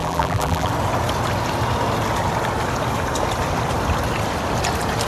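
Water trickling and splashing steadily from a garden fountain.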